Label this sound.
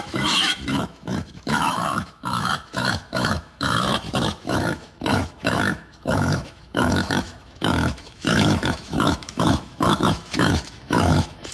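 wild boar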